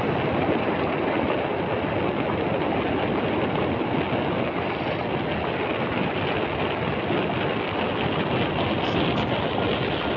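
Motorcycle being ridden at road speed: a steady run of engine and road noise mixed with wind rushing over the microphone.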